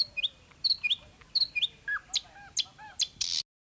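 Small bird calling: a short chirping phrase with quick pitch glides, repeated three times, then a run of lower, arched whistled notes. A brief hiss near the end cuts off suddenly.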